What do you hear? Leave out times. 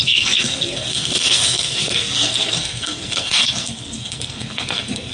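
Battered taro pieces sizzling in hot oil in an iron wok, with a metal spatula scraping and clicking against the pan.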